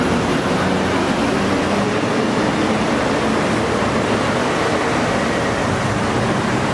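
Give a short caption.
Steady, busy road traffic: engines of buses and trucks running past.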